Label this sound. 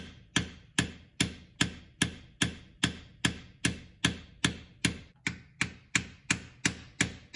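hammer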